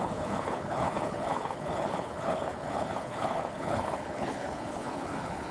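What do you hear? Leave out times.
Avanti West Coast Class 390 Pendolino electric express passing through the station at speed. A rising rush builds as it approaches.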